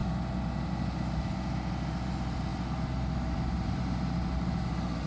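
A steady, low engine hum running evenly, with no change in pitch.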